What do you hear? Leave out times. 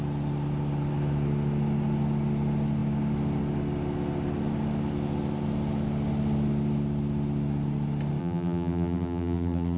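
The Tecnam P2006T's twin Rotax 912 piston engines and propellers, heard inside the cockpit in flight as a steady drone.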